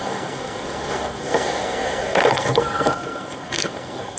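Hands handling and bending electrical cable and wires: a cluster of sharp clicks and rustles a little past halfway, then one more click near the end.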